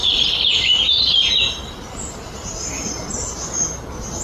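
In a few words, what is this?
bird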